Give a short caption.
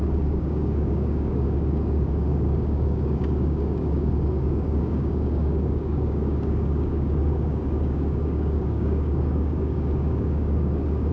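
Steady cabin drone inside a Bombardier CRJ-550 regional jet in flight: a deep rumble of its twin rear-mounted GE CF34 turbofans and the airflow over the fuselage, with a faint steady whine above it.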